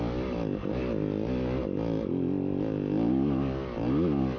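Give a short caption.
Yamaha WR-F enduro dirt bike's single-cylinder four-stroke engine being ridden.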